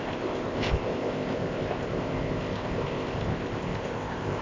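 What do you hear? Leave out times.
Creek water rushing steadily over rocks.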